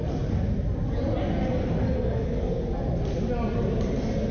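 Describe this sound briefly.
Busy badminton hall: a steady, echoing din of many players' voices and movement, with a few sharp smacks of rackets hitting shuttlecocks at irregular moments.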